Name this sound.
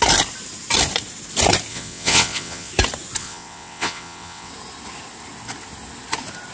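impacts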